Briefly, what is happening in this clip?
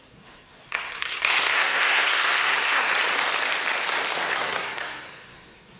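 Audience applauding.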